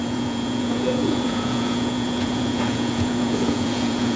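A steady low hum with a faint, constant high whine above it.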